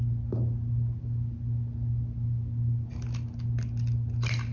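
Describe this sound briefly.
Rustling and scraping handling noises.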